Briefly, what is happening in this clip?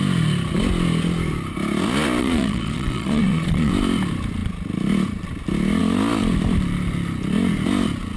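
Honda CRF250R's single-cylinder four-stroke engine revving up and falling back again and again as the dirt bike is ridden hard along a twisting dirt trail.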